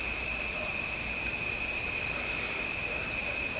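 Crickets trilling, one steady high-pitched tone that does not break. The hand-turned tap cutting threads makes no distinct sound over it.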